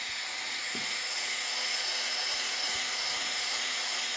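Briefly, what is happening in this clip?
Cordless drill spinning a felt polishing wheel against a plexiglass sheet, buffing in acrylic polishing compound: a steady motor whine.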